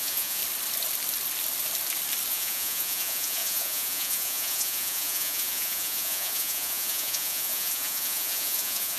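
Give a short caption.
Heavy rain pouring down on a paved yard, a parked car and rooftops: a steady, even hiss.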